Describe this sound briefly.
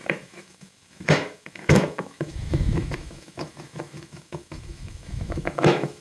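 Screws being fitted to fasten the service cover back onto a generator: a few sharp clicks and knocks of screw and tool against the cover, three of them loudest, with faint handling noise between.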